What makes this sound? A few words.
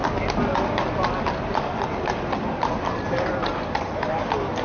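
horse hooves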